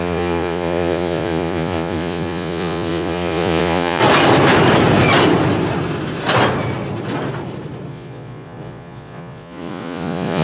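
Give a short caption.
Train rolling past with its wheels squealing.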